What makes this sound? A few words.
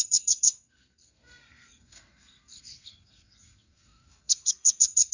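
nuthatch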